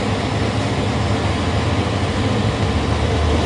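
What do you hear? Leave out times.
Steady low rumble with a faint constant hum, typical of a stationary rail vehicle's running machinery heard from inside. A few brief knocks break through.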